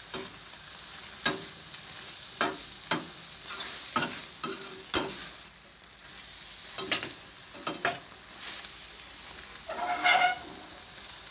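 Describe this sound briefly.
Beef and lemongrass sizzling in a stainless-steel frying pan on a gas burner, with a steady hiss.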